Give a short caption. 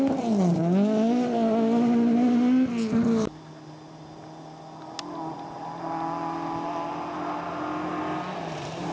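Rally cars driven hard on a gravel stage: engines revving high and stepping up and down through the gears, with stones clicking off the bodywork.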